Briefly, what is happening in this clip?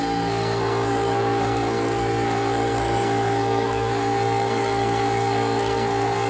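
Motomil 25-litre piston air compressor, driven by a freshly rewound 2 HP two-pole electric motor on 220 V, running steadily as it pumps up its tank, with a constant hum.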